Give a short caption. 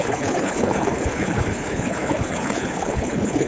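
Small sea waves washing and splashing over shoreline rocks.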